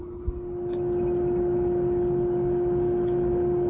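A steady droning tone; about a second in, a second, higher tone and a faint regular pulse join it as it grows louder.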